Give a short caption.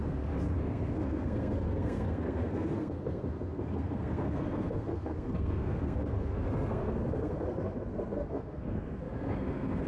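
Freight train of flatcars loaded with trash containers rolling past: a steady rumble of steel wheels on the rails with a rapid clickety-clack over the rail joints.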